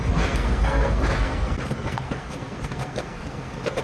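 Scissors cutting through folded fabric: soft cutting strokes in the first second and a half, fainter after that, with a few light clicks of the blades.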